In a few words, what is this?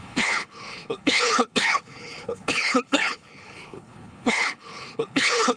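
coughing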